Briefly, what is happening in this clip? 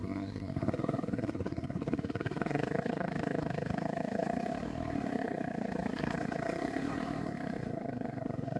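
Single-cylinder dirt bike engine running steadily under throttle while riding a rough trail.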